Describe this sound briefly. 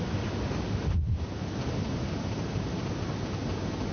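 Microphone handling noise.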